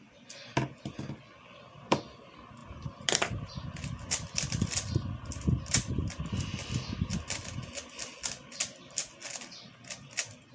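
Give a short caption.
Plastic 3x3 speedcube turned fast by hand, a dense run of quick plastic clicks and clacks from its turning layers.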